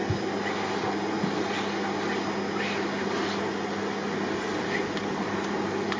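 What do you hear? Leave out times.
Vacuum cleaner running steadily, its nozzle rubbed along a cat's fur. Scattered short clicks and scrapes sound over the steady hum.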